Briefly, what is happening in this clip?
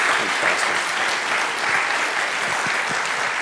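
A congregation applauding.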